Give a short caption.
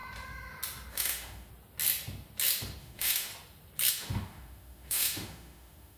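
Torque wrench ratcheting in a series of sharp clicks as the Shimano STI lever's handlebar clamp bolt is tightened to 4 Nm.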